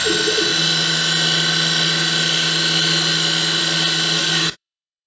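CNC-converted Grizzly G0704 milling machine running, its spindle motor and stepper-driven axes feeding slowly into an ABS plastic panel. About half a second in, a short wavering tone settles into a steady hum as the feed runs at constant speed. The sound cuts off abruptly near the end.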